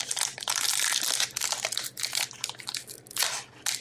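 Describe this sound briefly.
Foil wrapper of an Upper Deck SP Authentic hockey card pack crinkling and tearing open as the cards are pulled out and handled.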